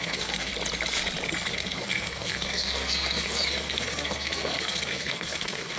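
Steady pouring, trickling water, with a few short, high, falling chirps about two and a half seconds in.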